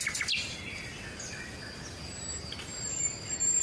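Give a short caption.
Birds chirping.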